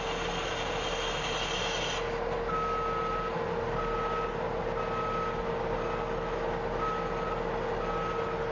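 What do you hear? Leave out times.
Skid steer's engine running steadily, heard from inside the cab.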